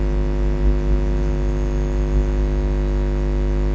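Steady electrical hum with a faint hiss underneath, unchanging, picked up by the narration's recording chain.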